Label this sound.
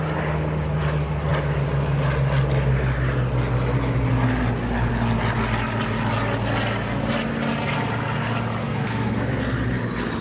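aircraft engine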